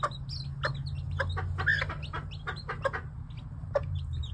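Mother hen clucking and a chick peeping in many short, quick calls, over a steady low hum.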